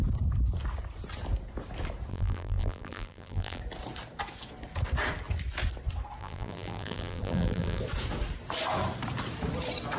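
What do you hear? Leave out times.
Footsteps on a concrete walkway.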